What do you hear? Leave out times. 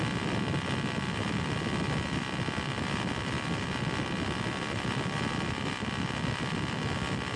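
Homemade single-cylinder nitro model engine running at a steady speed, with no change in pitch.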